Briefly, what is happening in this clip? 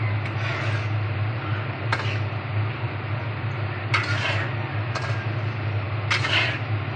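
Saba banana strips deep-frying in hot oil, sizzling steadily, with scattered clicks and scrapes of a metal slotted spatula stirring them in the pan. A steady low hum runs underneath.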